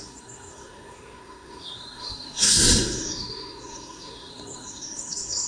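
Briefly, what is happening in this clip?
Birds chirping in bursts of quick high trills, with a few sharp clicks and two dull thuds in between.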